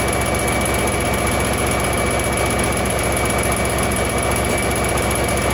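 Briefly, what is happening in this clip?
Caterpillar D397 V12 diesel engine running, with a high whine over the engine note.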